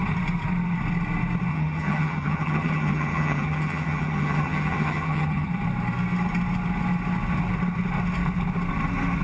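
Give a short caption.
Ford Cortina race car's engine running steadily at racing speed, heard from inside the cabin: a loud, constant drone with a high whine that drifts slightly in pitch.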